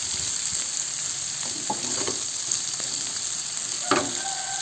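Dried anchovies, chilies, shallots and garlic sizzling in a metal wok while a metal spatula scrapes and stirs them, at the stage of sautéing until fragrant and cooked. About four seconds in, the spatula knocks the wok and it rings briefly.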